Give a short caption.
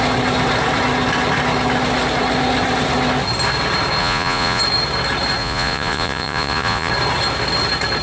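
Atlas metal lathe running in back gear while a 1-inch twist drill in the tailstock chuck bores through a workpiece: steady machine hum and gear noise with the sound of the drill cutting.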